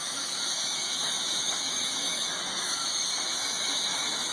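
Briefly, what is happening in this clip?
Automatic welding machine welding a shock absorber base cup or spring seat as the part turns on its fixture: a steady hissing noise from the welding torches.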